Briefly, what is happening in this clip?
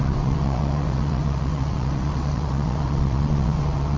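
Wind buffeting the camera microphone, a steady low rumble.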